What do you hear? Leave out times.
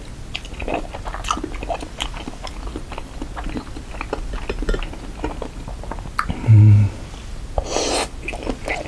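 Close-miked chewing of a soft skewered fish cake (eomuk), with many small wet mouth clicks.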